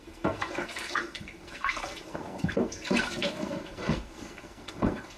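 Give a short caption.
Hands squeezing and mixing wet tortilla dough in a stainless steel bowl.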